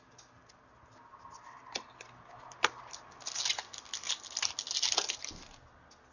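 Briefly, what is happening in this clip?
Hockey card pack wrappers being torn open and crinkled by hand, in two spells of rustling and crackling.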